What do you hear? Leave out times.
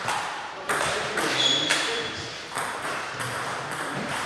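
Table tennis ball being struck by bats and bouncing on the table in a rally.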